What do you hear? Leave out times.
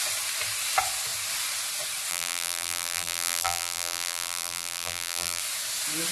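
Chicken strips sizzling steadily as they fry in oil in a wok, stirred with a wooden spoon that scrapes through them, with a few light knocks of the spoon against the pan.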